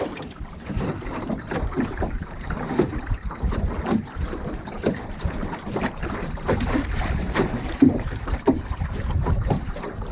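Water slapping and gurgling against the hull of a small Woods Bee sailing dinghy under way, in short irregular splashes, with wind buffeting the microphone as a low rumble.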